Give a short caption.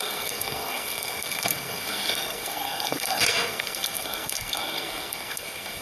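A metal ladle clinking and scraping against a steel bowl and a stainless-steel stockpot as shredded cabbage and greens are pushed into the borscht and stirred in. Scattered sharp clinks.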